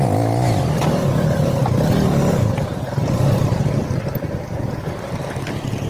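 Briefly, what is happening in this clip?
Motorcycle engines running over a rough dirt trail.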